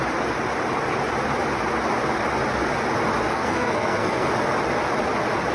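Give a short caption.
Kadıoğlu 180ED walnut hulling machine running: a drum load of green walnuts churning against its steel abrasive lining under a water spray, heard as a steady, even wash with no rhythm.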